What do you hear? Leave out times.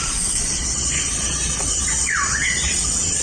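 Steady high-pitched chorus of insects such as crickets.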